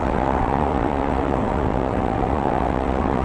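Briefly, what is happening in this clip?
Airbus A350-1000's Rolls-Royce Trent XWB-97 turbofans on final approach, heard as a steady, distant rushing rumble.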